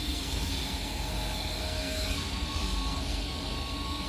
Bergen National Academy of the Arts, woodshop
Bergen, Norway